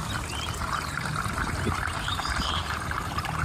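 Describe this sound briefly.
Steady trickle of water, with faint short chirps scattered through it and a low rumble underneath.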